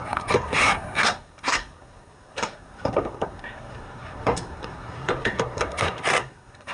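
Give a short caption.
Cordless impact driver run in short bursts on the retaining screw of a BMW E46 rear brake rotor. The bursts are mixed with sharp metallic clicks and knocks as the rotor is handled on the hub.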